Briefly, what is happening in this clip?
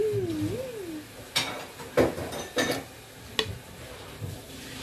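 A metal spoon scooping through watermelon hwachae in a glass bowl, clinking against the glass now and then.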